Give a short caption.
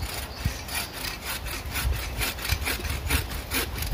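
Small bow saw cutting through a branch.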